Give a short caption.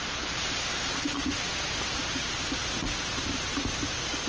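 Steady hiss of old camcorder tape noise, with a few scattered soft thumps and knocks.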